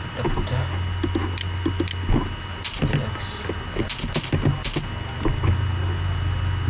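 Computer keyboard keystrokes and mouse clicks, irregular and spaced out, over a steady low electrical hum that gets a little stronger about five and a half seconds in.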